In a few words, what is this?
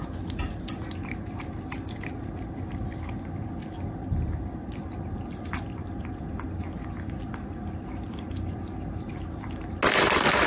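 plastic packet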